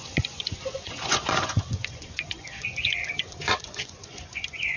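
Irregular light clicks and ticks, with two louder knocks about one and a half seconds in and near the four-second mark, and a few short high chirps.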